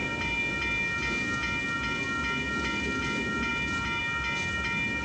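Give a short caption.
Level-crossing alarm bells ringing steadily over the rumble and clatter of a freight train's container wagons rolling past.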